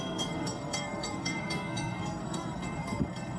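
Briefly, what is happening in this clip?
Railroad grade-crossing warning bells ringing steadily while the crossing is active for an approaching train. Under them is a low rumble, with a few brief thumps.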